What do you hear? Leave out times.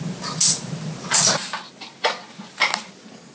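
Thumbtacks dropped a few at a time onto a ceramic tile floor: a scattered run of small, sharp clicks and ticks with quiet gaps between them.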